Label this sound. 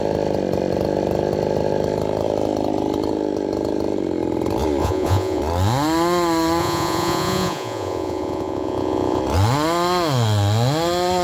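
chainsaw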